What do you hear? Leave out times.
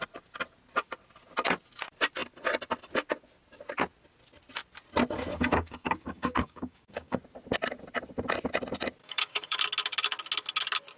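Metal parts of a vintage Triumph balance scale clicking and knocking against each other and the wooden workbench as it is taken apart by hand.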